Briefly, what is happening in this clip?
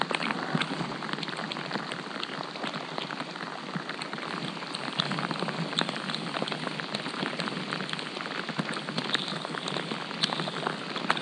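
Steady rain falling on a lake's surface: an even, dense patter with many scattered sharper drop ticks.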